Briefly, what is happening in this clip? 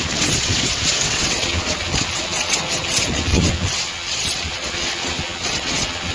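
Hailstones mixed with rain pelting paving stones: a dense, steady clatter of many small impacts.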